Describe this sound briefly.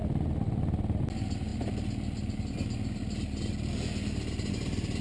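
BMW R1200 GS boxer-twin engine running under way on a dirt track, its revs rising and falling repeatedly with the throttle and gear changes.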